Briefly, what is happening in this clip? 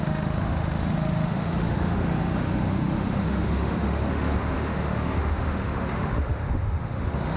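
Onboard sound of a rental go-kart's small petrol engine running hard around a track, its note rising and falling with the throttle through the corners.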